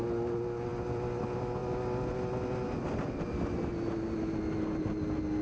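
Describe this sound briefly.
Honda VFR400 NC30's 400 cc V4 engine pulling under way, its pitch climbing and easing off, with several sudden drops in pitch as it is shifted through the gears. Wind and road noise rush under it.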